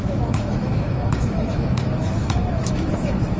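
Volleyball struck by players' hands and arms during passing: a series of five sharp slaps, spaced a little over half a second apart.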